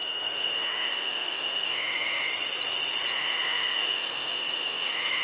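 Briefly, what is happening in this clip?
Insect chorus: a steady high-pitched trill that holds throughout.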